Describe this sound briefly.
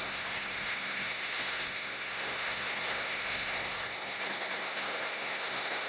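Aerosol spray-paint can hissing steadily as sheet-metal panels of a fan heater housing are painted.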